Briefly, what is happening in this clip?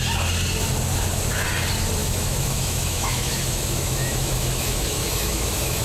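Short bird calls at scattered intervals over a steady low rumble.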